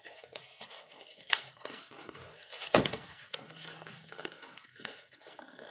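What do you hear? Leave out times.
Taped cardboard box being pried and torn open by hand: scraping and scratching of the cardboard flaps, with a few sharp knocks.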